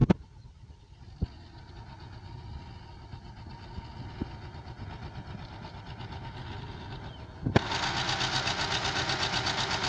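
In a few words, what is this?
tractor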